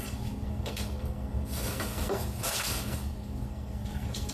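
Kitchen handling sounds: a few light clinks of dishes and utensils, with one louder, short clatter about two and a half seconds in, over a steady low hum.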